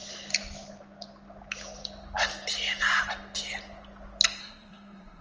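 A man whispering close to the microphone in short breathy phrases, over a steady low hum.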